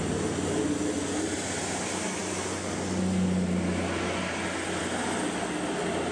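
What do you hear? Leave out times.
ScotRail Class 158 diesel multiple unit pulling away under power, its diesel engines running with a steady hum that fades slowly as the train draws off.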